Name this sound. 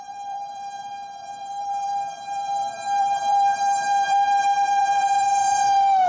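train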